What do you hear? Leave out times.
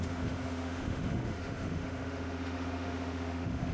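An engine on a tree crew's bucket truck and wood chipper rig running at a steady speed, with gusty wind buffeting the microphone.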